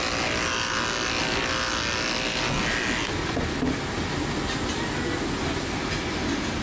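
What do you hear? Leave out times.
Corded electric dog grooming clippers running steadily with a constant motor hum while shaving a poodle's curly coat.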